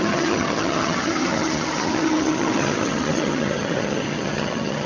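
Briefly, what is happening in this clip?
Electric-hauled intermodal freight train of container and swap-body wagons rolling past close by: steady rumble and clatter of wheels on rail, with sharp knocks over rail joints and thin squealing tones from the wheels at times.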